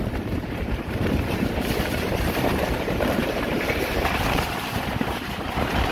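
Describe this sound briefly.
Pakistan Railways passenger train running on the line.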